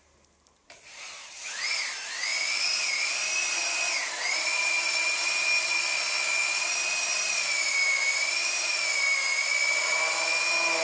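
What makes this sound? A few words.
electric drill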